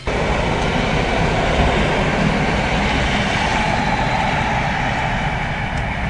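Steady outdoor background noise, a low rumble with a hiss over it, that starts abruptly shortly after the beginning.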